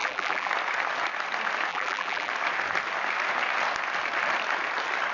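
Audience applauding, loud and steady.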